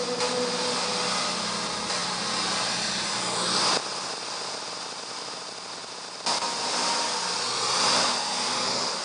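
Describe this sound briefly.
Mountain bike rolling over a dirt singletrack, with wind rushing over the camera's microphone: a steady rushing noise that jumps sharply in level several times.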